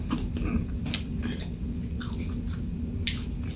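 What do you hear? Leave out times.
A person chewing fried chicken wings: soft wet mouth smacks and clicks.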